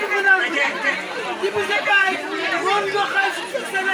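Speech: a woman talking loudly into a hand-held megaphone, with crowd chatter around her.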